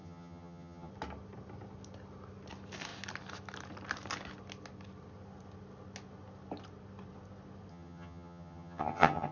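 Plastic bag of marinated chicken thighs crinkling and squelching as the pieces are pulled out and laid on a baking tray, with small clicks against the tray. Near the end comes one sharp knock, the loudest sound, over a low steady hum.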